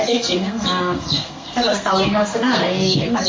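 Chickens calling: many short, high calls that fall in pitch, one after another throughout, heard under a woman's talking.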